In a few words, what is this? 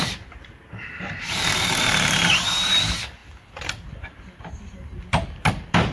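cordless drill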